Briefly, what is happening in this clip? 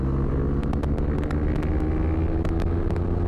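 Yamaha R15 V3's 155 cc single-cylinder engine running at steady cruising revs, with wind rushing over the microphone.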